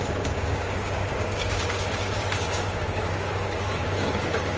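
Mutton and ground spices with a little water sizzling and bubbling steadily in a cooker pot on low heat, over a steady low hum.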